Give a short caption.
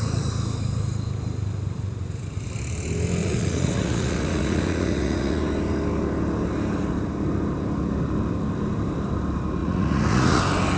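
Motorcycle engine running under way, with wind noise on the microphone.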